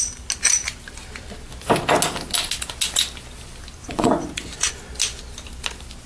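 Steel parts of a gear puller and a small drill chuck clinking and rattling as they are handled: a run of light clicks, with a short ringing clink just after the start.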